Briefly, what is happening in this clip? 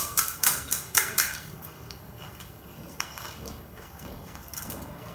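Crisp, hollow pani puri shell cracking under a thumb.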